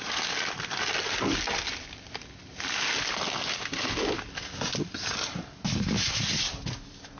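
Clear plastic protective floor-mat cover crinkling as it is handled, in several rustling bursts.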